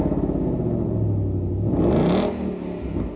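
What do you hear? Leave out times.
A V8 muscle-car engine, just started, runs at a steady idle.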